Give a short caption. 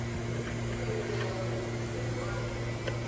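A steady low hum over faint room noise, with a few faint small clicks.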